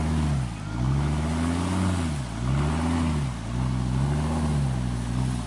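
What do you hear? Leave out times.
Jeep Grand Cherokee engine under load as the SUV crawls through a muddy forest rut.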